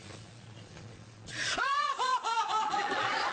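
A woman's loud, high-pitched mock funeral wail. About a second in it breaks out as a quick string of short sobbing cries that step down in pitch, then settles into one long held note: a professional mourner showing off her crying.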